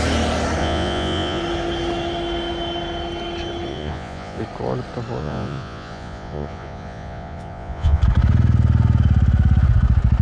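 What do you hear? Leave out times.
Road traffic passing close by, cars going past with a steady tone at times.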